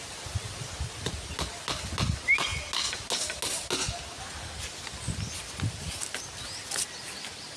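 A tool striking bamboo in a quick run of about eight sharp blows, roughly three a second, then a pause with a couple of fainter knocks.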